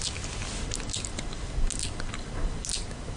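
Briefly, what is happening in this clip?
Wet ASMR mouth sounds close to the microphone.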